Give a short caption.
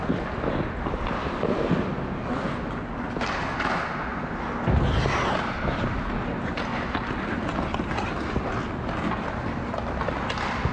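Ice hockey play: skate blades scraping and carving on the ice, with sticks and puck knocking in quick, irregular clacks.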